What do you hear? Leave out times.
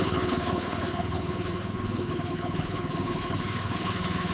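Small recoil-start gasoline engine driving a skid-unit fire pump, running steadily with a thin steady high tone over the engine note, its hose pressure dumped.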